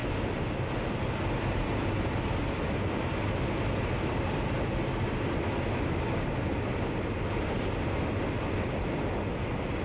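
Eicher 20.15 bus engine running steadily at cruising speed with a low drone, mixed with road and wind noise as heard inside the cabin.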